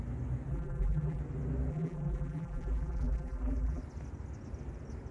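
Low, uneven rumble with nothing clear above it.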